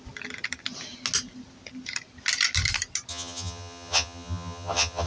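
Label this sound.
remote control buttons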